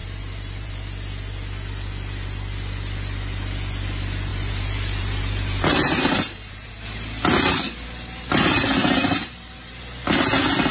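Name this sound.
jackhammer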